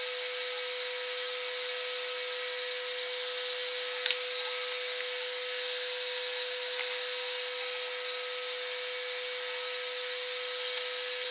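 Steady background hiss with a constant hum, and one sharp click about four seconds in.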